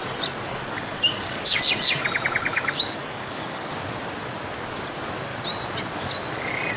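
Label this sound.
songbird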